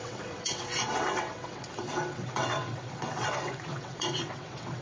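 Metal spatula stirring chicken curry in an iron kadai, scraping and knocking against the pan several times, with the sharpest knock under a second in.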